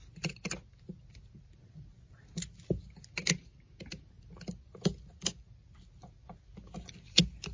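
Small metallic clicks and ticks at irregular intervals from handling a duplex wall receptacle and turning a screwdriver on its side terminal screw, clamping a hooked wire under it.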